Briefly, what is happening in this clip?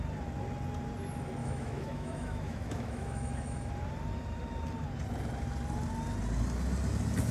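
Stagecoach single-decker bus's diesel engine running as the bus moves slowly off, with a whine that rises and falls several times.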